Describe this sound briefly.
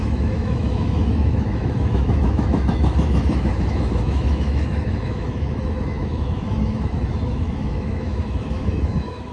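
An intermodal freight train's flatcars, loaded with truck trailers, rolling past at speed: a steady rumble and clatter of steel wheels on rail.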